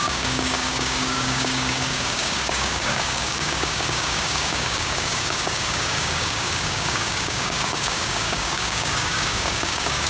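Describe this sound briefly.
Heavy tropical rain falling on pavement and parked vehicles: a steady hiss dotted with frequent sharp drop ticks, over a faint low hum.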